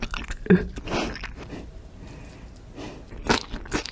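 A person biting and chewing crunchy food close to the microphone, with a few crisp crunches about a second in and again near the end.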